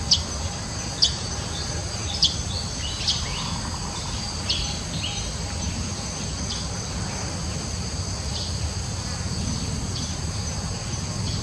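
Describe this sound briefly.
Steady high-pitched insect chorus.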